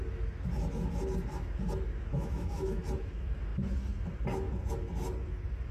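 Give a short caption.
Faber-Castell pastel pencil scratching across Strathmore charcoal paper in quick, repeated sketching strokes. The strokes come in runs separated by short pauses.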